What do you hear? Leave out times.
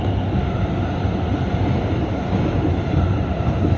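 R142 subway car running through a tunnel, heard from inside the car: a steady noise of wheels on rail with faint high tones and a few light clicks.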